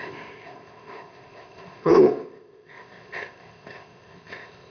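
Bullmastiff giving one loud bark about two seconds in, followed by a few faint short sounds.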